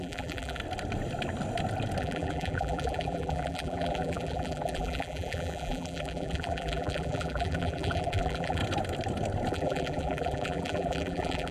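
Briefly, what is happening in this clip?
Muffled underwater ambience heard through a GoPro's waterproof housing: a steady low rumble with many scattered faint clicks and crackles.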